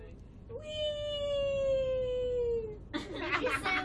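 A girl's long, high, drawn-out whine, slowly falling in pitch over about two seconds, a mock-scared cry as the cable car starts down. A short burst of voices follows near the end.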